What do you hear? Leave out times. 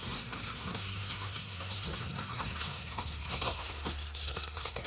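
Bosch 300 W hand blender with its chopper bowl running, its motor humming while jelly beans rattle and clatter against the bowl and blade.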